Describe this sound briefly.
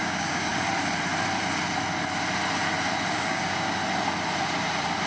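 The diesel engine of a heavy earthmoving machine running steadily under work.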